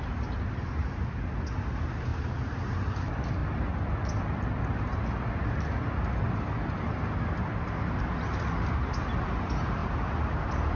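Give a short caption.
Steady road traffic noise.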